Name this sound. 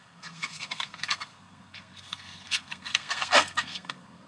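paper bag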